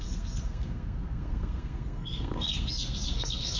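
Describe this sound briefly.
A small songbird singing.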